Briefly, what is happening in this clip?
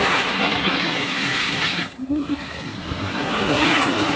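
A John Deere 325G compact track loader working at a distance, its diesel engine running steadily with a pitch that wavers up and down as it moves and works the bucket.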